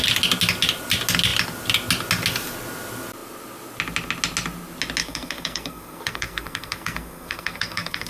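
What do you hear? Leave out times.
Typing on a Neo Ergo split ergonomic mechanical keyboard in a plateless build with BSUN Kiki switches.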